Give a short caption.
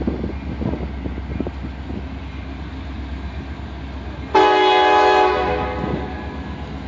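Norfolk Southern diesel locomotive's multi-chime air horn blowing for a grade crossing as the train approaches.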